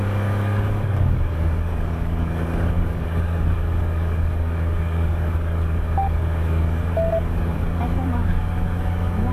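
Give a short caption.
Can-Am Spyder F3's three-cylinder engine idling.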